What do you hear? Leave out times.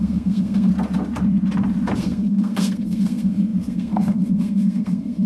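A steady low hum with irregular clicks and crackles scattered over it.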